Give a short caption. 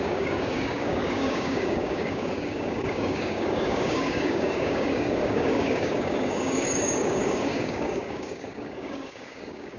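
Double-stack intermodal well cars rolling past: a steady rumble and rattle of steel wheels on rail, with faint high wheel squeal.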